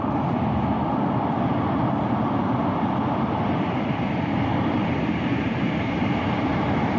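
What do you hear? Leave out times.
Algiers Metro train pulling into an underground station: a steady rumble that grows as it approaches.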